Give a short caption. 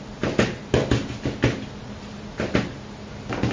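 Crumpled aluminium foil dabbed quickly against paper to stamp on paint: faint, rapid tapping in several short runs.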